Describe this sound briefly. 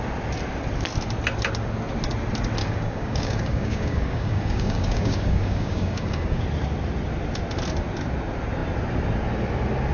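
Riding noise from a small vehicle moving along a road: rumble and a steady low hum, with scattered short rattles.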